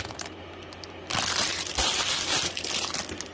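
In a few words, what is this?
plastic bag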